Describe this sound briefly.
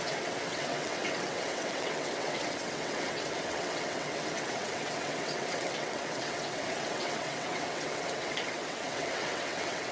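Steady rain falling: an even hiss thick with fine drop ticks, holding at the same strength throughout.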